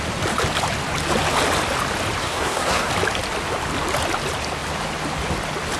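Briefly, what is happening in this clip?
Water washing and splashing from a large container ship's bow wave, in uneven surges, with gusty wind on the microphone.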